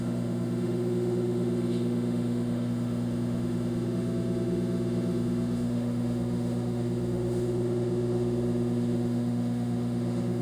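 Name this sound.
microwave oven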